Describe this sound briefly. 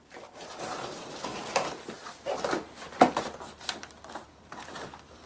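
Cardboard shipping box being opened and handled: rustling, scraping cardboard with several sharp knocks.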